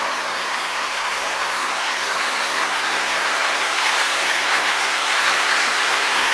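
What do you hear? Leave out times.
Wind rustling through tree leaves.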